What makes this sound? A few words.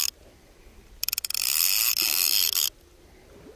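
fly reel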